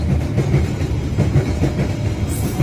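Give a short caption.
Container freight train's flatcars rolling past at close range.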